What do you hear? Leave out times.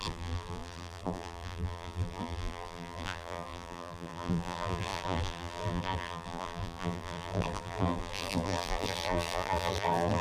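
A crowd of dogs moving around, their claws clicking irregularly on the floor, with some panting.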